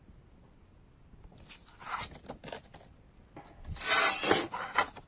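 Paper CD booklet rustling and crackling as it is handled and put back into its plastic case, with small sharp clicks. It comes in two spells, the louder one about three and a half seconds in.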